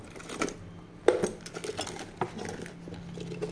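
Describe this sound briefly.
Small hard objects, metal and plastic, clicking and clinking against each other as a hand rummages through a case of old junk.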